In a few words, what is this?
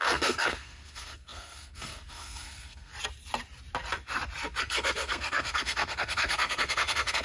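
hand file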